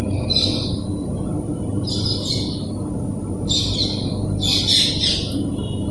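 Drawing strokes scratching on paper: a run of short scratchy strokes, roughly one a second, over a faint steady hum.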